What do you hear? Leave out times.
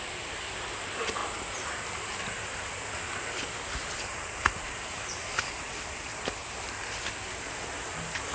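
Steady high-pitched insect drone, with sparse sharp clicks and crackles of footsteps on dry leaves and twigs.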